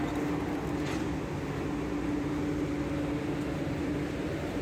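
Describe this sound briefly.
Steady low hum with an even rushing noise on an underground metro platform, with an MTR Q-Train standing alongside just after its door-closing chime.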